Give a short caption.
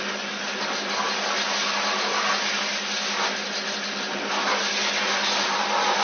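High-pressure water jet hissing against a lifted car's underbody and wheel arches and onto the wet concrete floor, swelling and easing as the jet moves. A steady hum from the pressure washer's motor-driven pump runs underneath.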